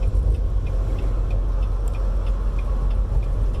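Steady low rumble of a semi-truck's engine and road noise heard inside the cab at highway speed, with a faint regular ticking about three times a second.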